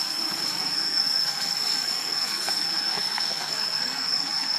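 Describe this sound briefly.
Outdoor forest ambience: a steady, high-pitched insect drone, such as cicadas, held on one unbroken tone over a continuous background hiss, with a couple of faint clicks.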